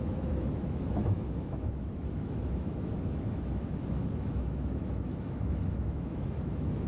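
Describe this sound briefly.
Road traffic with heavy trucks running: a steady low rumble with no single distinct pass-by standing out.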